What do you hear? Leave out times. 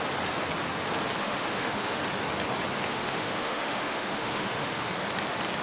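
Steady rain falling: a dense, even hiss dotted with fine drop ticks.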